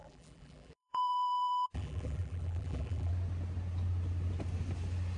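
A loud, steady single-pitched censor bleep lasting under a second, about a second in, set between brief gaps of silence. Then comes the steady low rumble of riding in an open-sided tricycle.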